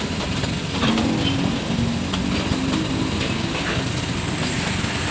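Vehicle engine idling steadily, a low rumble with no sharp events.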